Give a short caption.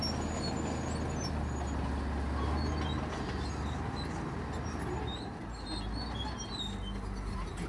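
LiuGong crawler bulldozer's diesel engine running steadily under load as the blade pushes rock and soil.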